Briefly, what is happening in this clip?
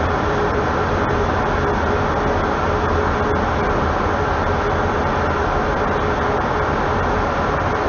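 Steady cockpit noise of an F/A-18 in flight: the drone of its twin jet engines and the rush of air over the canopy, muffled as heard inside the cockpit.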